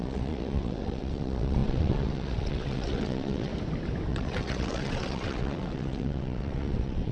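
Steady rush of spillway water below a dam, mixed with wind buffeting the microphone.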